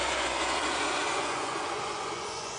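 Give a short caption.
Turbine-powered RAW 700 model helicopter flying low and hovering: a steady turbine whine mixed with rotor noise.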